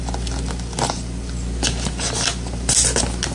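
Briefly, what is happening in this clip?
Colored paper being folded and creased by hand into a paper airplane: a string of short, crisp paper rustles and crinkles, irregularly spaced, over a faint steady low hum.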